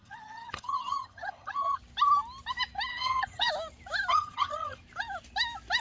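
Goldendoodle puppies whining and yipping in a rapid string of short, high calls, two or three a second.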